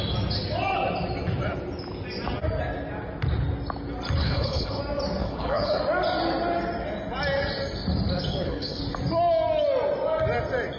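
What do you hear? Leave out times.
A basketball bouncing on a hardwood gym floor during play, with players and onlookers calling out, all echoing in a large gymnasium.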